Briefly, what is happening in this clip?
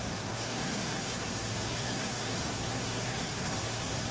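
Arc welding machine humming steadily.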